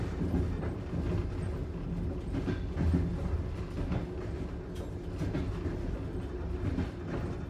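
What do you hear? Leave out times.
Cabin noise of a moving Ammendorf-built compartment sleeping car: a steady low rumble from the running gear, with the clickety-clack of the wheels over the rail joints.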